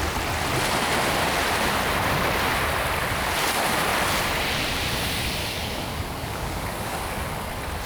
龍門沙灘, Huxi Township - At the beach
At the beach, sound of the Waves
Zoom H2n MS+XY
Penghu County, Taiwan, 21 October